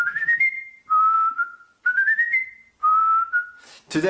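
A man whistling a short tune in four phrases: the first and third step upward in pitch, the second and fourth sit lower and stay level.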